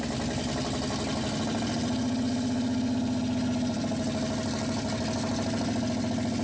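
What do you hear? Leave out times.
Two drag race cars' engines idling with a loud, steady rumble at the starting line.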